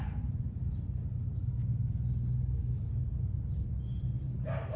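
A baby gibbon's short whimpering squeaks, a brief one at the start and a louder one near the end, over a steady low rumble.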